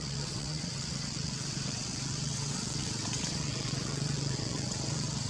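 Outdoor ambience: a steady low hum with a thin, high, steady insect drone above it.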